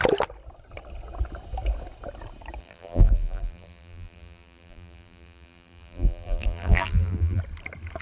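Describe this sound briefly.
Water splashing and sloshing around a kayak as it capsizes and rolls back up again and again.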